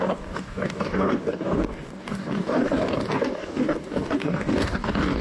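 Electric mountain bike being ridden over a rough trail: an irregular run of rattles, knocks and tyre noise on dirt and stones.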